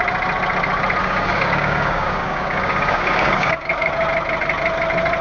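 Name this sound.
diesel engine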